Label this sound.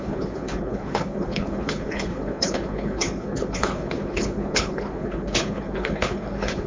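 packet tapping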